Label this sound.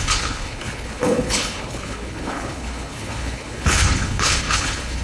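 barbell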